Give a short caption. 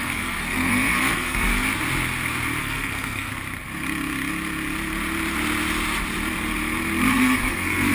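Sport quad ATV engine being ridden hard, its revs rising and falling again and again as the rider throttles through the track.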